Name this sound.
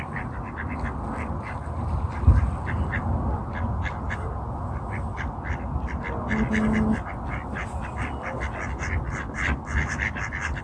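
duck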